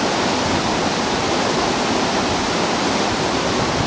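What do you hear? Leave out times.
Waterfall, a steady rush of falling water.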